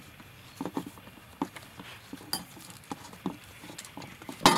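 Hands kneading sticky rice dough in a stainless steel bowl: short, dull, irregular slaps of the dough against the bowl, about two a second, with one louder knock near the end.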